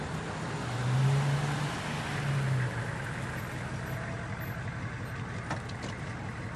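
Mercedes-Benz Vito van driving in with its engine running and tyres on paving, the engine note strongest about a second in, then fading as the van rolls to a stop.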